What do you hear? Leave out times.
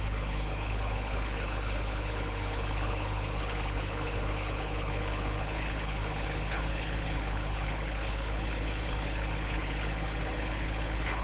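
John Deere 2210 compact tractor's three-cylinder diesel engine running steadily at a constant speed, with no revving or change in pitch.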